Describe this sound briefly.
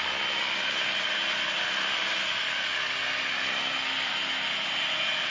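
MSH Protos 500 electric RC helicopter in flight: the steady high whine of its motor and gears with the rush of the spinning rotor blades, the pitch bands slowly bending. It grows louder as the helicopter comes down to hover and land close by.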